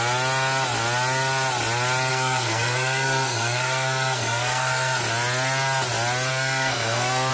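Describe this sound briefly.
Large two-stroke chainsaw ripping lengthwise through pelawi wood to cut boards.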